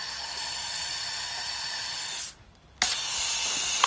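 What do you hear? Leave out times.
Compressed air hissing steadily out of the air compressor's leaking pressure-switch hose fitting, a hose cut too long to seal against its ring.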